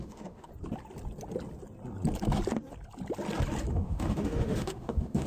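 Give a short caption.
Wind and water sloshing against a boat hull, broken by a few sharp knocks and thumps, about three of them standing out.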